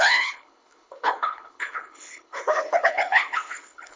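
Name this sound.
laughter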